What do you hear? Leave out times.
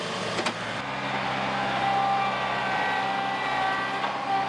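John Deere 2038R compact tractor's three-cylinder diesel engine running as the front loader digs with a stump bucket.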